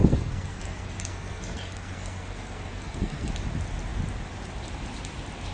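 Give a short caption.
Steady heavy rain falling on a paved walkway, with gusts of wind buffeting the microphone.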